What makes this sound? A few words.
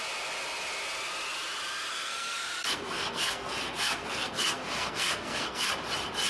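saw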